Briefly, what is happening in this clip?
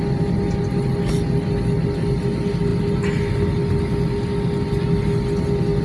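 Cabin noise of a jet airliner moving along the runway.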